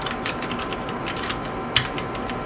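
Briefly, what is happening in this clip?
Typing on a Cherry MX Board 3.0S RGB mechanical keyboard with Cherry MX Brown switches: bursts of rapid key clacks with lighter pauses between them.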